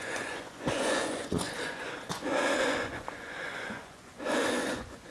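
A man breathing heavily close to the microphone: three loud breaths, about two seconds apart, winded after a climb. A few faint clicks come between the breaths.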